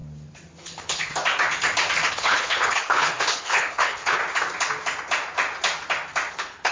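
A small audience applauding. The clapping starts about a second in and tapers off near the end.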